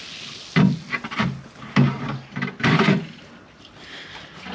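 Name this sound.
pouring water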